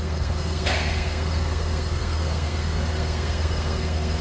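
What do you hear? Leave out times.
ESCO PM III 1530 abrasive fast-wire CNC profile saw running steadily while it cuts a dense polyisocyanurate (PIR) foam block: a low hum with several steady whining tones over a noisy hiss.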